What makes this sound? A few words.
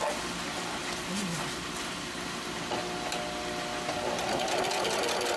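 sewing machine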